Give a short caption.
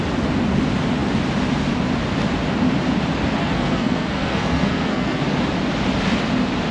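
Steady rush of churning wake water behind a moving harbour ferry, with wind buffeting the microphone and a low, even rumble underneath.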